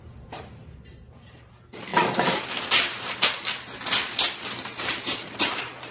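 A sheet of brown paper crinkling and rustling as it is handled and spread flat over the back of a frame. After a quieter start, a dense run of sharp crackles begins about one and a half seconds in.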